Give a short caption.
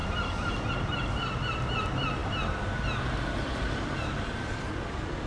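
City street ambience: car traffic running past with a steady low rumble, and passersby talking.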